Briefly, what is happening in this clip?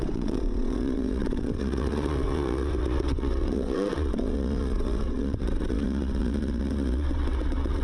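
Dirt bike engine running while riding a muddy trail, heard from on the bike, steady with the revs rising and falling several times.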